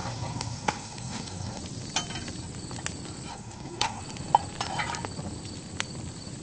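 Wood campfire crackling, with sharp pops scattered irregularly about once a second, over a steady faint high whine.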